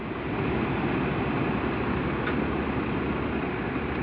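Tractor-powered Mayur thresher threshing isabgol (psyllium) at full feed, running steadily with the tractor's engine drone underneath.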